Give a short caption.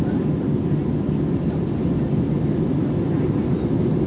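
Steady cabin noise of a jet airliner in flight: the even rushing hum of the engines and airflow, heard from a window seat.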